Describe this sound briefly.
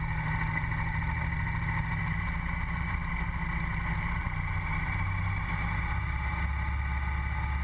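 KTM 990 SMR's V-twin engine running steadily at low speed, heard right beside its exhaust silencer.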